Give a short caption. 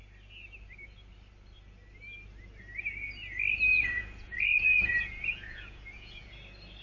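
Birds chirping and warbling in a dawn chorus: many short, quick calls.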